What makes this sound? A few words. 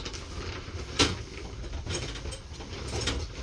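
handling noise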